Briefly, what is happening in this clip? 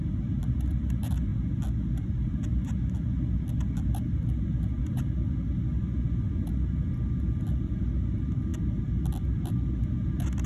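Steady low rumble of a Finnair jet airliner's cabin in descent, engine and airflow noise heard from a window seat, with a few faint ticks now and then.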